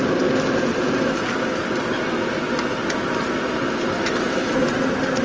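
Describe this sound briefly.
Oyster omelettes sizzling on a large round iron griddle, under a steady hum.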